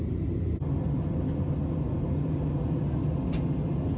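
Airliner cabin noise in flight: a loud, steady low rumble of the jet engines and the airflow past the fuselage, heard from a window seat. A short break about a second in, after which the rumble carries on.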